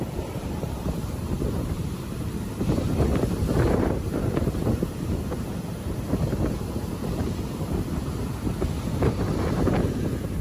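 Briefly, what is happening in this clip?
Strong storm wind buffeting the microphone over heavy breaking surf: a loud, rumbling rush that swells and eases.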